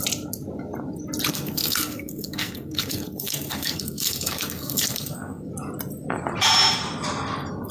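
Milk squirting in short, irregular spurts from a cow's teats as it is milked by hand, the streams splashing onto the concrete floor and into a plastic mug. One louder, longer splash comes about six and a half seconds in.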